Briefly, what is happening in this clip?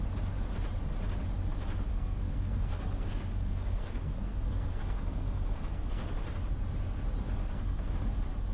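Inside the cab of a 1982 Chevy Blue Bird school bus at steady cruising speed: a loud, unbroken low drone of engine and road noise, with many small rattles and clicks on top.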